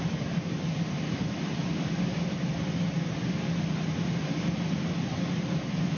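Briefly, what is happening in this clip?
CTA CRRC 7000 Series 'L' car running along the track, heard from inside the car: a steady low rumble of wheels on rail with a faint steady tone above it.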